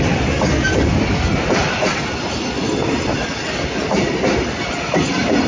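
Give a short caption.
KE65 diesel locomotive pulling a container freight train away from a stop.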